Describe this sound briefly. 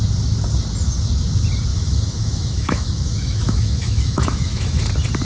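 Tennis racket strings striking a ball and the ball bouncing on a hard court.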